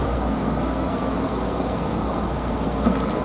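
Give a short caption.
Steady rumble of road traffic.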